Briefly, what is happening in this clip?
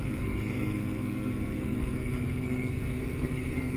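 Honda CBR600F's inline-four engine accelerating.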